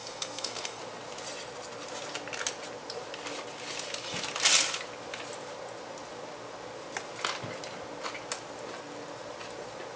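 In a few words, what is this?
sandwich wrapper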